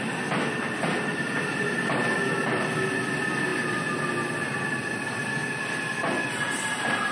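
A Y000 series electric commuter train braking as it pulls in along a station platform. Its wheels click over rail joints in pairs, the clicks coming further apart as it slows, over a high whine that slowly falls in pitch.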